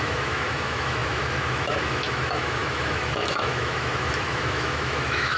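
A few light clicks and clinks of a bowl and its contents being handled at a kitchen counter, a close pair of them about three and a half seconds in, over a steady low room hum.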